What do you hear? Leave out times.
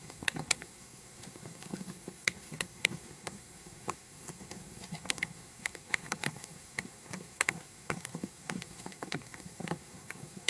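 Dwarf hamster gnawing a shelled peanut up close: a rapid, irregular run of small sharp crunching clicks.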